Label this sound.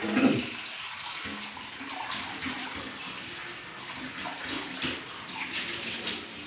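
water tap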